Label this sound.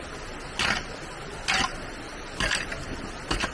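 chopping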